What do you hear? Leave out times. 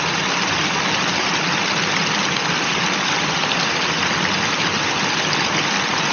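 Steady rush of water from a plaza fountain spilling down a curved stepped wall, an even, unbroken splashing.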